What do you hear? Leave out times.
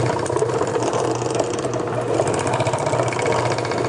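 Small lathe running with a steady hum while a hand-held cutting tool scrapes against a spinning fountain pen part, a dense, continuous cutting noise as the part is brought to its final dimensions.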